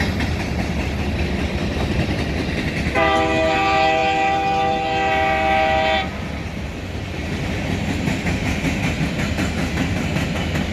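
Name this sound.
freight train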